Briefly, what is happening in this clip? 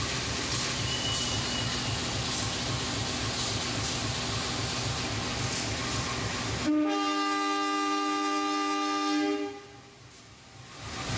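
Diesel locomotive engine running with a steady low, throbbing rumble.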